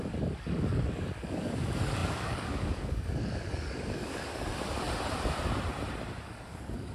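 Small sea waves breaking and washing up onto a sand-and-pebble beach, swelling in the middle of the stretch and easing off, with wind buffeting the microphone.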